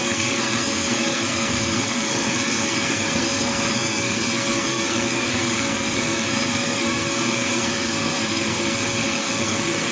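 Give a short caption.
Steady mechanical hum and hiss with a couple of constant whining tones, unchanging throughout.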